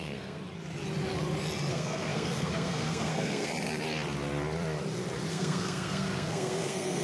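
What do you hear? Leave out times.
Dirt bike engines revving hard as motocross bikes race past, the pitch climbing and dropping again and again with throttle and gear changes.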